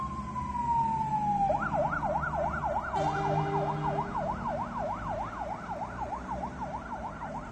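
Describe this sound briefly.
Fire engine siren on an emergency run.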